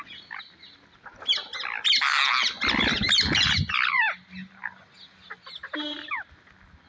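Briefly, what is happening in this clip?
A flock of rose-ringed parakeets squawking and chattering, with many short, shrill calls overlapping. Bursts of wing flapping come close by several times as birds take off and land.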